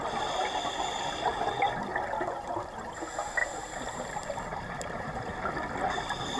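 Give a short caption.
Scuba diver breathing through a regulator, heard underwater through the camera housing.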